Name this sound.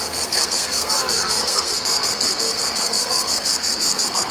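cicada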